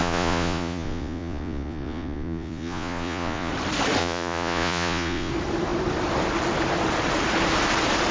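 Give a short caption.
Ocean surf: waves breaking and washing in four rising and falling surges.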